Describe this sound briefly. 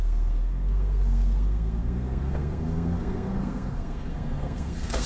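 Car engine and road rumble picked up inside a dashcam car.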